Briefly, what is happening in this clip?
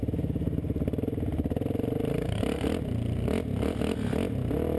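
Single-cylinder four-stroke sport quad engines running along a trail, the nearer one rising and falling with the throttle.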